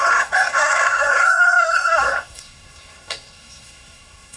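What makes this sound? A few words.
rooster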